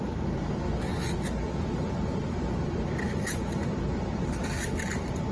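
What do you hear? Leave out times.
A hand-held carving blade paring shavings from a pine spoon.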